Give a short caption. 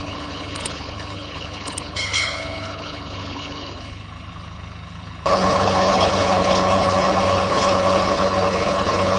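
Swaraj 744 FE tractor's three-cylinder diesel engine running steadily under load as it drives a rotavator through the soil.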